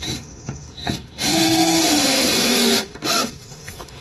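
Cordless drill running on a deck screw in a wooden deck board: the motor runs for about a second and a half, its pitch dropping slightly near the end as it loads up, then gives a second short burst. A few light clicks come before it.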